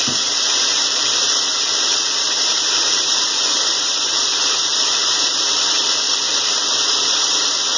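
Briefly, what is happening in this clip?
Halved mushrooms sizzling in hot oil in a stainless steel frying pan: a steady hiss.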